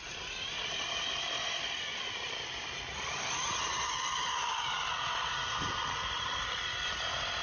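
Small motor and gears of a model Massey Ferguson 385 tractor running under strain as its drive wheels dig into loose sand. The whine swells louder about three seconds in, then eases.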